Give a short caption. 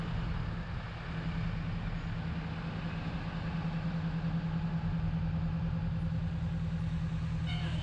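Engines of fire trucks and an ambulance running as they roll slowly past in a steady line.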